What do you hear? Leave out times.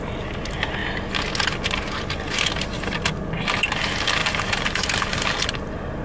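Close-up chewing and crunching of a Taco Bell chalupa's fried shell.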